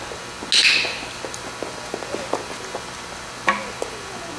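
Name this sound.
crack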